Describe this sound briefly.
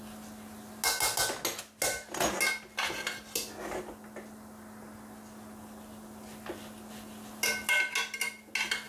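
A spoon scraping and knocking against the inside of a metal cooking pot as cooked pilau rice is turned over from the bottom up, in several short bouts, with a steady low hum underneath.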